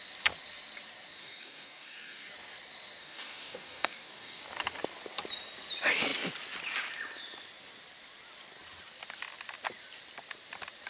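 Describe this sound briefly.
Steady high-pitched chorus of insects, several pitches held at once.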